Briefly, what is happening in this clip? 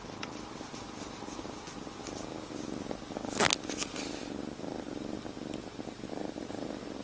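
Black-and-white kitten purring loudly and steadily, close up, with a few sharp clicks.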